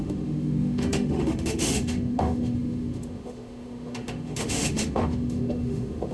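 Sheet-metal grill frame parts and hardware being handled: a few separate metallic clinks, rattles and scrapes, over a steady low hum.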